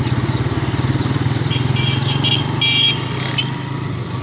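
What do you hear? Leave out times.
Motorcycle engine running steadily as the bike is ridden, a rapid low putter heard from the rider's seat.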